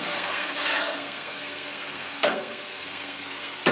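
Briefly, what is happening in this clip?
A plastic slotted spoon gently stirring cut cheese curd in whey in a stainless-steel pan: wet swishing, with about six sharp knocks of the spoon against the pan, over a faint steady hum. This is the curd being stirred while it is slowly heated to 36–37 °C to firm up.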